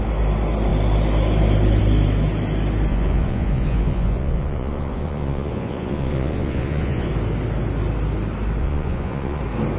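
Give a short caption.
Road traffic going by: motorcycles and trucks passing, with the low running of heavy truck engines.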